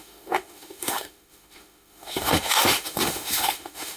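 A cardboard mail box being opened by hand. There are a few soft handling sounds, then from about two and a half seconds in paper and cardboard crinkle and tear, with a couple of sharper clicks.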